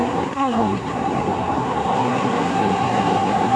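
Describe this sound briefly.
A sustained drone of several steady tones held together.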